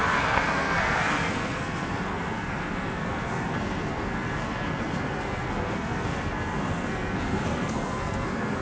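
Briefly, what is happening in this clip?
Car driving along a road, its tyre and road noise heard from inside the cabin.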